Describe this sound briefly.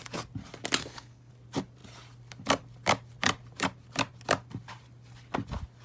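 Light green fluffy slime being stretched, squeezed and poked by hand, giving off many irregular sharp clicks and pops in quick clusters.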